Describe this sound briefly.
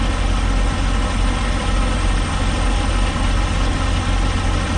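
Semi truck's diesel engine running steadily at a low speed, a constant low drone with no change in pitch.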